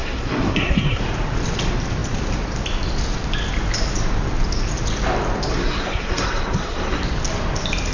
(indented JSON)
{
  "title": "Punto Franco Nord, house, Trieste, Italy - raindrops in the box 54",
  "date": "2013-09-11 15:51:00",
  "description": "raindrops poema with spoken words as first flow ... on one of the floors of abandoned house number 25 in old harbor of Trieste, silent winds",
  "latitude": "45.67",
  "longitude": "13.76",
  "altitude": "3",
  "timezone": "Europe/Rome"
}